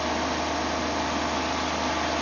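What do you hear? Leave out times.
Engine of a Toro TX compact utility loader running steadily under load while it works a hydraulic earth auger, with a strong low hum.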